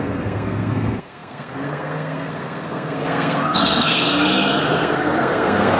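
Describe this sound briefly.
Drag-strip V8 engines.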